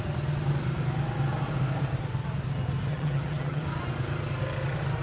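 Motorcycle tricycle's small engine running steadily with a constant low hum.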